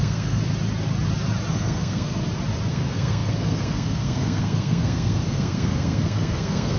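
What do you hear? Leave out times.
Steady outdoor background noise.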